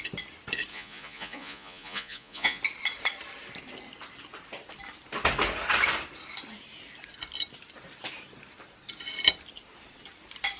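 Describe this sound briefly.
Metal fork and knife clinking and scraping against a ceramic plate in scattered sharp ticks, with soft chewing in between.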